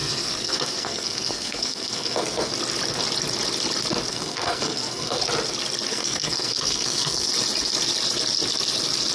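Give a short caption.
Battered catfish fillets deep-frying in hot oil: a steady sizzle full of small crackles and pops.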